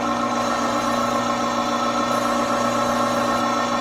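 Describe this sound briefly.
Chef's Choice Diamond Hone electric knife sharpener's motor running with a steady hum while a dull kitchen knife is drawn through one of its sharpening slots.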